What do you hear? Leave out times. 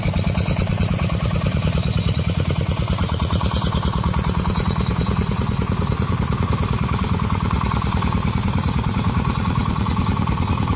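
Single-cylinder diesel engine of a công nông two-wheel tractor running under load, pushing a heavily loaded trailer up a slope, with a rapid, even beat that holds steady throughout.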